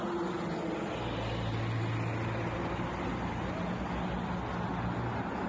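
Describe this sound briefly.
Street traffic: cars and trucks passing with their engines running.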